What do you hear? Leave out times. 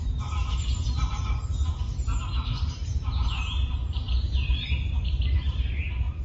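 Birdsong: several songbirds chirping and singing continuously in overlapping high phrases.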